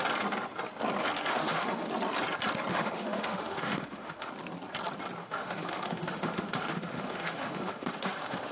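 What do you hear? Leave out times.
A bicycle rattling as it is ridden, picked up by a camera carried in its wire basket.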